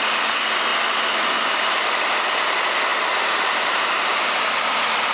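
Steady in-flight cabin drone of a Cessna 210D: its six-cylinder Continental engine and propeller at cruise power with rushing air, an even hiss with a faint low hum under it.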